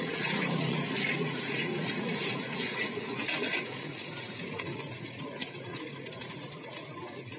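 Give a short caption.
Rice, cabbage and greens stir-frying in a steel wok with a steady sizzle, while a metal spatula scrapes and clinks against the pan.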